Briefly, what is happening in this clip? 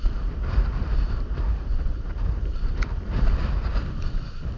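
Wind buffeting the microphone: a loud, uneven low rumble that rises and falls in gusts.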